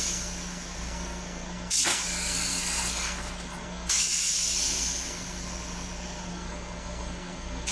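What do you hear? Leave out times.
Steady hum and low rumble of an M7 electric railcar heard inside its small restroom, broken by several short hisses of air and a few light clicks.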